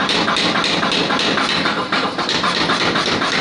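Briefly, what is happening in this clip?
A 5 kg power hammer pounding a red-hot iron bar in a fast, continuous run of blows as the bar is drawn out into a chisel, with the machine running underneath.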